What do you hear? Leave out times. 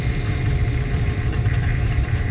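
Bagless upright vacuum cleaner running steadily with a low hum as strips of cut paper whirl in its clear dust bin.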